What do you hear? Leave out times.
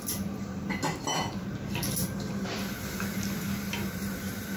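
Wooden spatula stirring coconut milk into masala in a nonstick kadai, scraping and tapping against the pan several times.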